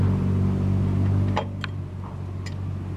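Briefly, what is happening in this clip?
A vehicle engine idling steadily.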